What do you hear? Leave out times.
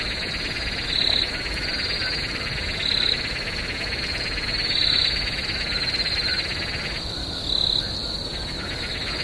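Night-time nature ambience.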